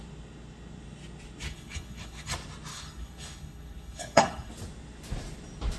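A kitchen knife cutting through a lemon and tapping a plastic cutting board, followed by faint scattered knocks and rubbing of things being handled on the counter. About four and a half seconds in comes one louder knock with a brief clink.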